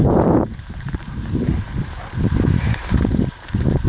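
Wind buffeting the microphone and steps swishing through tall grass, in irregular low bursts, the loudest in the first half second.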